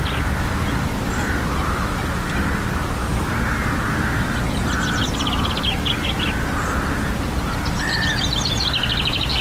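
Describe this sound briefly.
Birds singing and calling around a reed-bed wetland.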